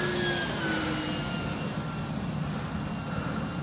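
Dynam Hawker Hurricane IIc RC model's electric motor and propeller whining as the plane flies past, the pitch dropping about a second in as it passes and moves away. Wind noise rumbles on the microphone underneath.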